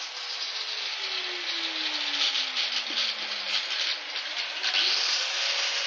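Handheld angle grinder grinding into sheet steel: a harsh, steady grinding noise. The motor's pitch drops about halfway through, then climbs back up.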